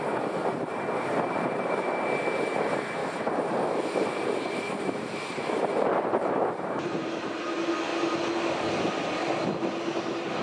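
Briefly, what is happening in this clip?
Jet airliner engines running loud.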